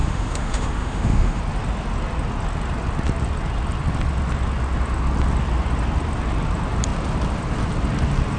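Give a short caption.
Steady rumble of road traffic, with a couple of short knocks.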